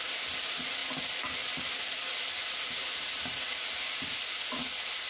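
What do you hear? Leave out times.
Sliced onions and minced garlic sizzling in hot oil in a non-stick frying pan, a steady high hiss, while a wooden spatula stirs them with frequent irregular taps and scrapes against the pan. The aromatics are being sautéed toward golden brown.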